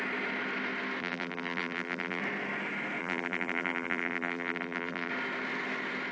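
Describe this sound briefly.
Lionel Legacy Union Pacific ES44 model diesel locomotives running past: a steady diesel engine drone from their onboard sound system, mixed with the hum of motors and wheels rolling on three-rail track.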